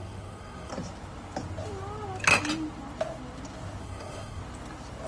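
A spatula knocking and scraping in a wok as garlic is stirred: a few light knocks, with one much louder clatter about two seconds in.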